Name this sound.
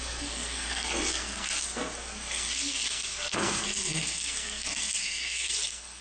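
sizzling meat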